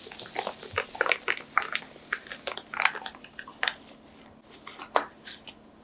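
Baking paper crinkling and crackling as it is peeled away from the sides of a soft soufflé cake: a hiss of paper rubbing at first, then separate crackles that thin out and grow quieter toward the end.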